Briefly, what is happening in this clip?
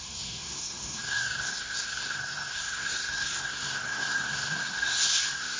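Airbrush spraying paint, its hiss swelling and fading in short pulses as the trigger is worked.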